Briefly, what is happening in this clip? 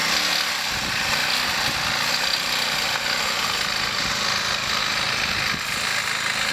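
Walk-behind lawn mower's small single-cylinder engine being pull-started.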